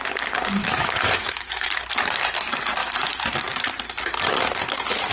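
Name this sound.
tissue paper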